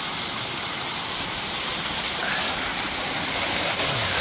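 Creek water running through a corrugated steel culvert pipe, a steady rushing that grows louder near the end.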